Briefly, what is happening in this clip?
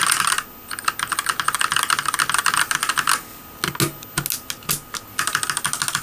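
Mechanical keyboard being typed on in fast runs of keystrokes.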